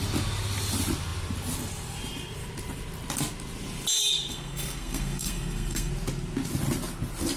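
Cardboard carton being opened by hand: flaps scraped and rustled, with a loud, sharp rip of packing tape about four seconds in. A steady low engine-like rumble runs underneath.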